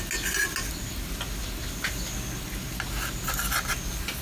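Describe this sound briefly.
A metal spoon and knife scraping and clinking against the cups of a metal bandros pancake mould as the cooked rice-coconut cakes are prised out.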